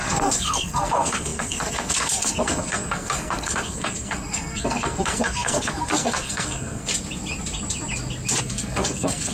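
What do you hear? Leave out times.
Roosters clucking and flapping their wings, with a rapid run of sharp clicks as a rooster pecks at feed in an aluminium pot.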